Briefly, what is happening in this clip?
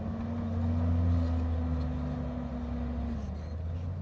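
Komatsu D51PX bulldozer's diesel engine working under load while pushing soil.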